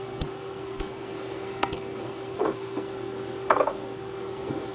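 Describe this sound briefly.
Small neodymium magnet spheres clicking together as clusters of balls snap onto a magnet-ball structure. There are about eight sharp, irregularly spaced clicks.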